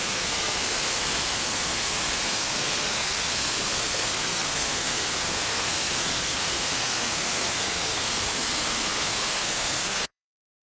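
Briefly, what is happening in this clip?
Loud, steady white-noise static hiss.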